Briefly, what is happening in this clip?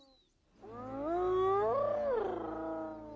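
Spotted hyenas calling.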